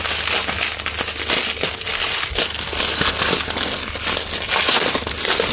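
Thin plastic packaging crinkling and rustling in quick, irregular crackles as a printed paper sheet is pulled out of it by hand.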